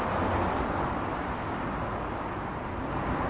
Traffic in the tunnel underneath the TKS steel works at Duisburg Bruckhausen
Duisburg, Germany, 6 July 2011